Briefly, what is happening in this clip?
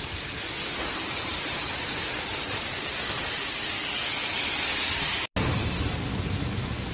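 Steady high hiss of spray-painting equipment applying primer to a ship's hull, over a low rumble.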